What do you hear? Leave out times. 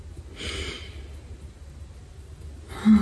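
A woman's quiet breathing.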